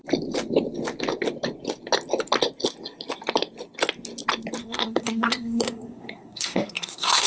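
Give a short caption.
Close-miked chewing and biting of fried chicken wings: a steady run of bites and chews.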